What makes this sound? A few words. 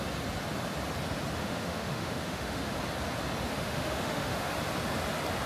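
river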